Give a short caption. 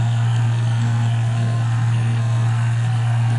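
New Holland combine harvester running steadily under load while harvesting rice.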